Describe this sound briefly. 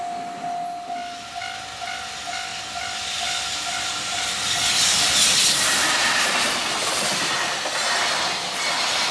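Freight trains passing a level crossing at speed at close range: a dense rush with the clickety-clack of wagon wheels over rail joints.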